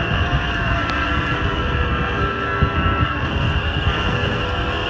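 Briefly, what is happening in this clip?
Valtra N111 tractor's diesel engine running steadily under working load while the hydraulically driven flail head of a tractor-mounted Spearhead hedge-cutter spins and cuts a hedge. It is a continuous mechanical drone with a constant whine over it, and the low rumble swells a few times.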